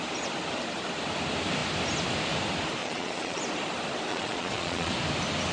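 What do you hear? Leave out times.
Waterfall rushing: a steady, even rush of falling water that swells slightly a few times.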